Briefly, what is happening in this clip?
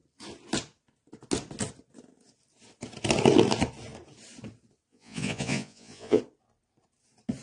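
A cardboard shipping box being torn open and handled: irregular bursts of tearing and rustling.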